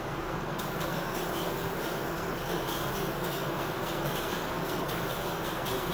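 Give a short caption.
Wok stir-frying.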